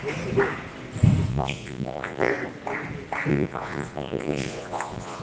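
People talking in a large sports hall, with a few sharp table tennis ball clicks from play on the tables.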